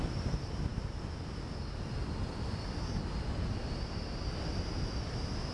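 Wind buffeting the camera's microphone during a chairlift ride: a steady, choppy rumbling noise with a thin, high, steady whine underneath.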